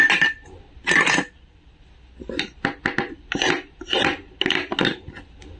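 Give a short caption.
Irregular clicks, taps and knocks of a toy cutting-food set: a wooden toy knife striking a wooden cutting board and plastic toy food pieces clicking as they are pulled apart, handled and set down.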